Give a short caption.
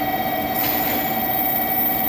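JR 415 series electric multiple unit pulling into the platform and slowing, its wheels knocking over rail joints and squealing as it rolls past.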